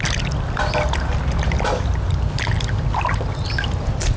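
Water splashing and dripping in a metal basin as hands wash a whole fish and pull out its innards: small irregular splashes with drips running off the hands.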